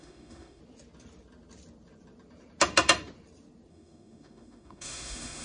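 Wooden spoon stirring diced onions and peppers in a nonstick skillet, with faint scraping, then three quick sharp knocks of the spoon against the pan a little over two and a half seconds in. About five seconds in, a steady frying sizzle starts suddenly as the vegetables sauté.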